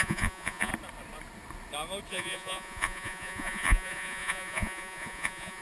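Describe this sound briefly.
Wind buffeting an action camera's microphone in paragliding flight, with irregular clicks and knocks from the camera mount and harness.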